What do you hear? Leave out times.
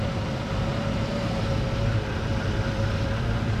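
Mercedes 190E windshield wiper motor and linkage running steadily under the cowl, a continuous mechanical whine with a low hum beneath it.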